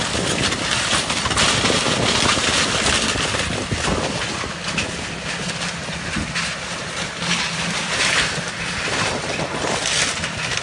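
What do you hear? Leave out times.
Hitachi hydraulic excavator's diesel engine running steadily while it demolishes a timber-framed building.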